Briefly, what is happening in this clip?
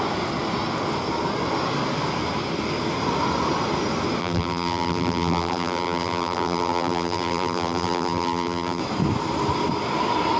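Boeing KC-767J tanker's twin turbofan engines running steadily as the aircraft taxis on the runway.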